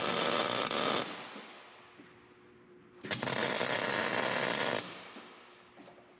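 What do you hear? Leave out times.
MIG welder laying tack welds on steel brackets.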